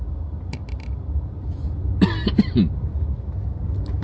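A short burst from a person's voice, in about three quick strokes a little past two seconds in, over a steady low rumble, with a few light clicks about a second in.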